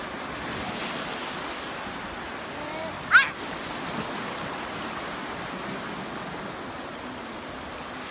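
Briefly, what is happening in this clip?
Small sea waves breaking and washing in the shallows, the surf swelling louder several times.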